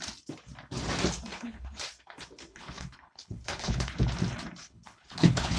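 Plastic bag of potting soil crinkling as it is handled and tipped, with soil pouring into a pot in irregular rustling bursts and a few dull thumps, the heaviest about five and a half seconds in.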